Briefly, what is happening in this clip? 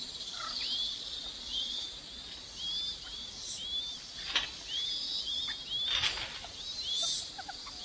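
Chinese hwamei nestlings begging for food.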